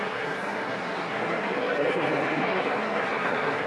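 Jet engines of a taxiing Czech Airlines airliner: a steady running noise with a faint high whine, growing slightly louder about halfway through.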